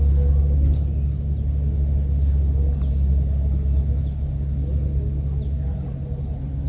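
Outdoor background ambience: a low steady rumble with faint, short high-pitched chirps scattered over it, more of them in the second half.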